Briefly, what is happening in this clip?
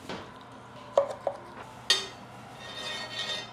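Knife slicing raw chuck roast on a wooden cutting board, with scattered knocks, scrapes and handling of the meat.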